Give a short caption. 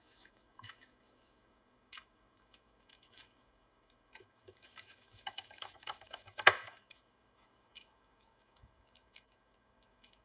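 Intermittent handling noise from a soundbar being reassembled by hand: short spells of rustling and small clicks as parts and cables are fitted.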